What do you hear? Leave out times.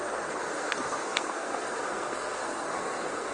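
Steady rush of a shallow river running over stones, with a few small clicks and splashes.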